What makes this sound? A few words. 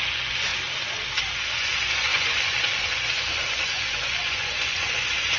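frying food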